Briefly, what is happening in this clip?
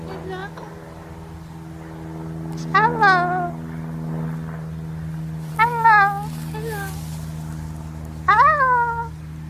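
Moluccan cockatoo calling close up.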